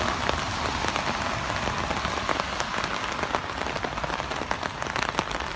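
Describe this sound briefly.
Moderate rain falling steadily, with many separate drop hits on nearby surfaces.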